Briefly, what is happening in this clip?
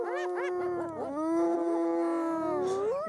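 Spotted hyenas calling in a long series.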